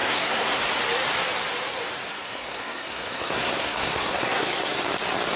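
Heavy rain falling steadily on a surface. It eases a little about one and a half seconds in and comes back stronger about a second later.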